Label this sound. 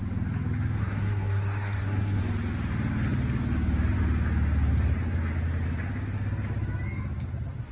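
engine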